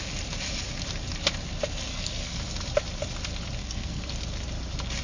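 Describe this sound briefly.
Ground chorizo and chicken sizzling in a skillet, with scattered sharp clinks as a meat-chopping tool strikes the pan while breaking up the meat.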